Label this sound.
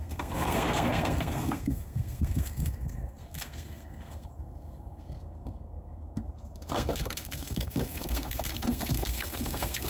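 sheep hooves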